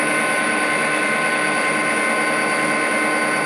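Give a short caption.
Model coal train running past on the layout: a steady mechanical whirring with several steady whining tones.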